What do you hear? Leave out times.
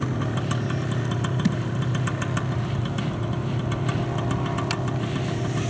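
Paramotor engine idling steadily, a constant low hum with a fast even ticking of the firing strokes.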